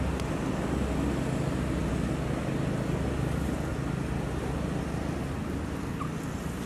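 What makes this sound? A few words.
background noise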